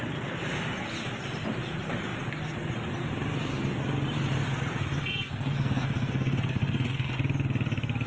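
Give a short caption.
Busy street-market din of motor traffic and people's voices.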